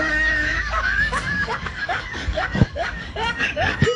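Laughter: a string of short, high-pitched "ha" sounds, each rising in pitch, repeating several times a second.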